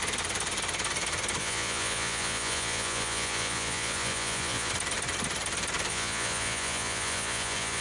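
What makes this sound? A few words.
diesel engine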